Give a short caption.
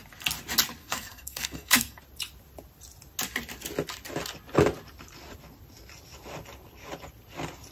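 Humidifier freezer frost crunching and crackling as it is chewed and broken apart by hand.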